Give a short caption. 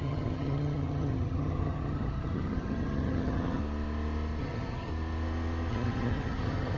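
Motorcycle engine heard from on the bike, its note rising and falling in long smooth sweeps as the rider opens and closes the throttle.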